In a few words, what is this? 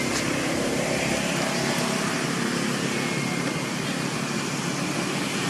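traffic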